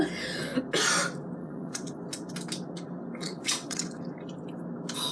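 A person's breathy sputters and a sharp cough-like burst about half a second in, reacting to a mouthful of sour lime juice, followed by a few faint clicks.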